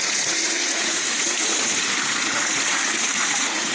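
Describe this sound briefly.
Water from a garden hose spray nozzle hissing and splashing onto the underside of an upturned enamelled bathtub as it is rinsed off.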